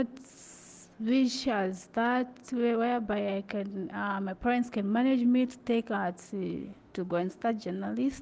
IT teaching room, Sinazongwe Primary School, Sinazongwe, Zambia - Nosiku living and adjusting her dreams...
Nosiku Dorothy Mundia was one of only very few young women who came to join our ZongweFM training and broadcasts; and she was the only one to stay long enough for us to achieve quite some work together… in this excerpt from our first recording together, she tells us about the sports programme she does with recordings from the very nearby local pitch…
We recorded the interview in the IT class room next to the Zongwe FM studio after one of my first training sessions with Zongwe team in June 2018. The radio transmitter is housed in this room; that’s the white noise in the background.